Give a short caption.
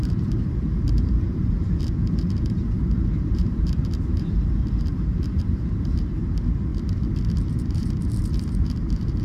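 Steady low rumble inside the cabin of a Boeing 737 airliner on descent for landing: engine and airflow noise heard through the fuselage, with light clicks and rattles scattered through it.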